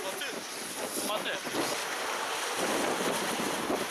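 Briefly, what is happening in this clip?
Gusty wind from a force-7 lodos (southwesterly) gale buffeting the microphone over choppy, wave-tossed harbour water.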